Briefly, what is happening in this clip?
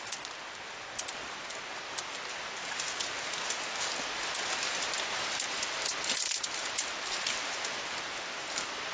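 Newly lit campfire of kindling and small sticks crackling as it catches.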